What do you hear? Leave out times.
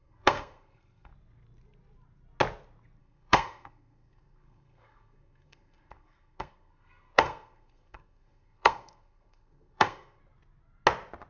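A knife chopping hard in the kitchen: about eight heavy blows at uneven intervals, each ringing briefly, with several lighter taps between them.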